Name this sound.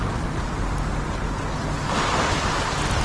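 waves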